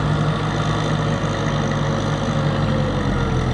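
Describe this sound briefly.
Farm tractor's diesel engine running under load as it drives a rear rotary tiller through a wet paddy field.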